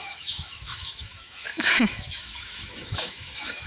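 Elephant giving one short, loud call that falls sharply in pitch, about two seconds in: begging to be fed ice. Faint clicks follow.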